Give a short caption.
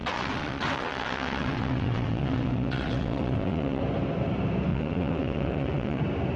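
Demolition excavator fitted with a DEMAREC hydraulic shear, its engine and hydraulics running with a steady drone.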